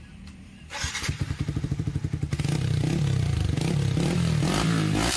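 Yamaha R15 V3's 155 cc single-cylinder engine running through a newly fitted Akrapovic silencer with bend pipe and DB killer. About a second in the exhaust note comes in with a fast pulsing beat, then runs steadily and loud, with short throttle blips near the end.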